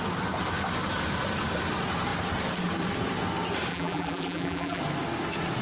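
Steady low rumbling background noise of a shopping mall interior, with one sharp knock about three and a half seconds in.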